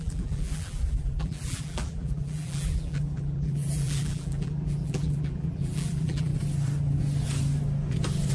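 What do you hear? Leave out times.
Plastic broom sweeping sand and dry leaves across a paved sidewalk.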